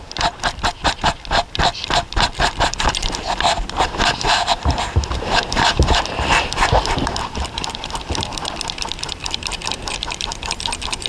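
Fly reel's click-and-pawl drag ticking rapidly and unevenly as line goes on or off the reel while a fish is played on a bent fly rod. The clicking is louder for the first two-thirds, then fainter.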